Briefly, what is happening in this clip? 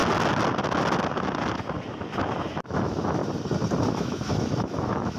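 Passenger train running at speed, its rumble heard through heavy wind buffeting a microphone held out of a coach window. The noise is loud and steady.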